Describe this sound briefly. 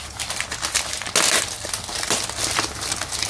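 A plastic bag being opened and handled, crinkling and rustling in irregular crackles.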